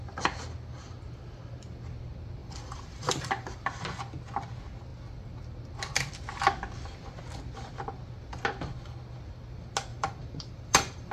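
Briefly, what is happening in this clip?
Irregular sharp plastic clicks and small clatters as fuel injector connectors on a 3.6L Pentastar V6 are unclipped and pried off with grabber pliers.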